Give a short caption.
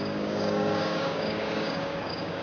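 Track-day cars lapping a road circuit, their engines revving and easing through the gears.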